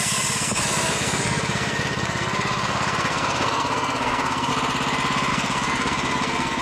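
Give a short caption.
Petrol engine of a Pascal Metal portable band sawmill running steadily under load as the band blade cuts lengthwise through a log.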